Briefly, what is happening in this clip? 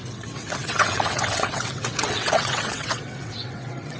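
Lumps of gritty red dirt crumbled by hand into a basin of water: crackling crumbles with grit pattering and trickling into the water and small splashes.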